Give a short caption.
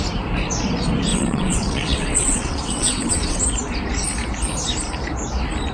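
A flock of birds chirping at once.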